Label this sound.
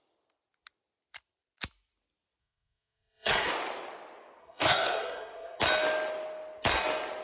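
pistol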